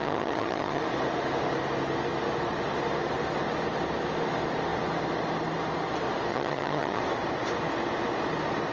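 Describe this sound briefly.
Scania L113CRL bus on the move, heard from inside the passenger saloon: its 11-litre six-cylinder diesel and ZF automatic gearbox running steadily under road noise, with a few faint rattles.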